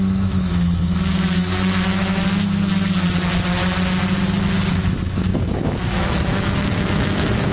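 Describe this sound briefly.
A quadcopter's electric motors and propellers running, as heard by its onboard camera: a steady hum whose pitch steps up and down as the craft manoeuvres.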